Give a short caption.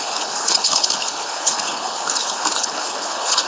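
Great tits and a blue tit pecking at food in a wooden feeder.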